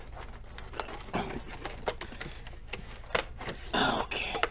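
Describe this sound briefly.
Light clicks, taps and knocks of hands rummaging among items to pick out a beer can.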